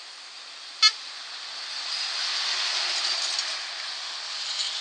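Scania lorry passing on a highway, its tyre and engine noise swelling to a peak about halfway through and then fading. A single short horn toot sounds about a second in.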